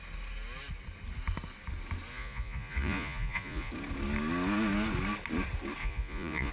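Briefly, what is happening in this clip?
Husqvarna WRE125 two-stroke enduro motorcycle engine revving up and falling back again and again while riding off-road. Sharp knocks from the bike hitting bumps are scattered throughout.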